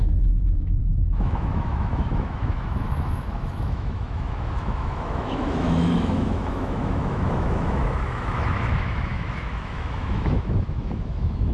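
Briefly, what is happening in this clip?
A car driving, heard from inside.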